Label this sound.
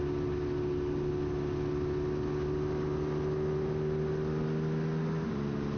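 motorcycle engine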